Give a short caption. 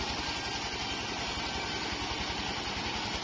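Stationary diesel engine running steadily, driving a portable bandsaw sawmill as its band blade cuts waru (sea hibiscus) planks, the cutting noise steady over the engine.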